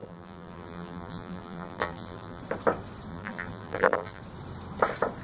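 Pool balls clacking against each other and the table as they are gathered up by hand: about eight sharp clicks at uneven intervals, some in quick pairs, with a small cluster just after the middle.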